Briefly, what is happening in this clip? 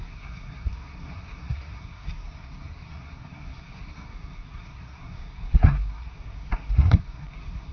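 Indoor swimming pool ambience: a steady rumbling wash of swimmers splashing.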